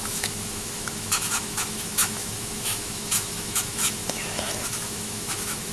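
Marker pen writing on paper in short, faint strokes, with a low steady hum underneath.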